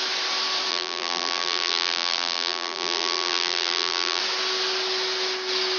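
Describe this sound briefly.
Numatic Henry Hound cylinder vacuum cleaner running, very noisy: a steady motor whine over a strong rushing of air, rising and dipping slightly as its floor nozzle is pushed over carpet.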